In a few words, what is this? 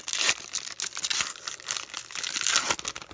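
card pack wrapper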